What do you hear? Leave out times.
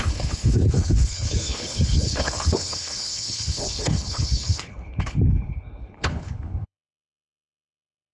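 Rattlesnake rattling, a steady high buzz, as it is pinned with a grabber tool.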